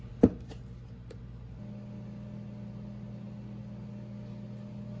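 A steady low machine hum, which shifts in tone a little under two seconds in. A single sharp click sounds about half a second in, followed by a few faint ticks.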